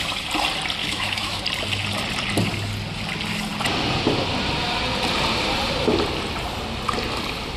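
Liquid pouring from a plastic bucket into a plastic drum of water while a wooden stick stirs and sloshes the mix, a steady splashing with a few short knocks; a batch of liquid detergent being mixed.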